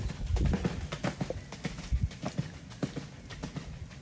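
A horse's hoofbeats at a canter on a sand arena surface, a quick uneven run of dull strikes with heavier low thumps in the first second. The horse is rushing off too fast out of the corner, which the trainer calls a bit tense.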